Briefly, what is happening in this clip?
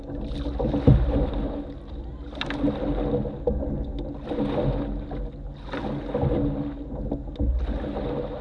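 Canoe being paddled: water swishing and lapping along the hull.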